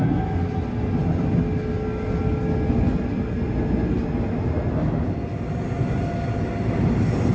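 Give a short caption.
Seoul Line 4 subway train heard from inside the car as it pulls away: a faint whine from the traction motors rising in pitch over a steady rumble of wheels on rail.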